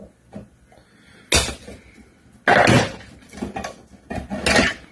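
Plastic fan blades of a graphics-card cooling fan being cut off with cutting pliers: a sudden sharp crack about one and a half seconds in, a louder, longer crack about a second later, then a run of smaller clattering knocks near the end.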